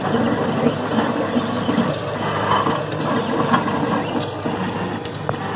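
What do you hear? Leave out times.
Monoprice Maker Select 3D printer at work: its stepper motors whir and chirp in quick, shifting tones as the print head moves about laying down filament.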